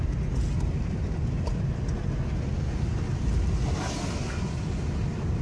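Steady low rumble of a vehicle's engine and road noise heard from inside the moving vehicle, with a brief hiss about four seconds in.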